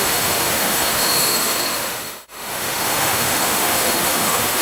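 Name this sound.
rain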